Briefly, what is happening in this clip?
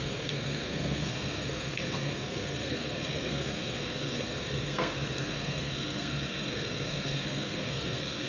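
Breadcrumb-coated bread rolls deep-frying in hot cooking oil: a steady sizzle with a few small pops scattered through it.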